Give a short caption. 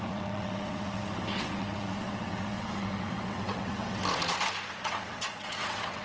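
Diesel engine of a Cat demolition excavator running steadily.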